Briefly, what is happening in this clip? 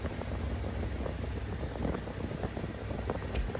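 Motorcycle riding along at road speed, recorded from the moving bike: wind rushing over the microphone on top of engine and road rumble.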